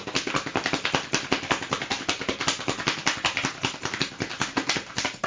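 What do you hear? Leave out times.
A deck of tarot cards being shuffled by hand.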